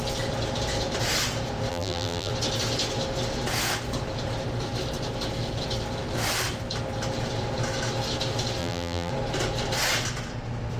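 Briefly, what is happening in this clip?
Electric drain-cleaning machine running steadily, spinning its spiral steel cable down a clogged trench drain line.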